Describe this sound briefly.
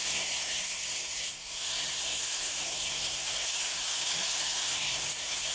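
Handheld angle grinder running steadily, grinding flush the sharp screw tips that poke through the wooden frame boards.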